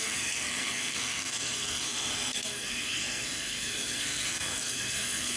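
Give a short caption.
Remington three-head rotary electric shaver running steadily while trimming a mustache.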